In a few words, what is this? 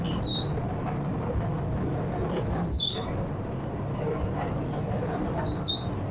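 mixing machine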